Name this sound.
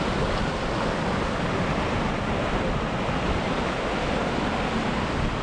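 rushing water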